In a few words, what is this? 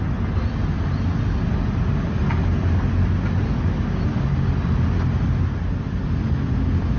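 excavator engine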